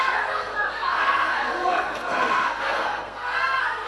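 Crowd of spectators shouting and calling out to the boxers during an amateur boxing bout, many raised voices overlapping.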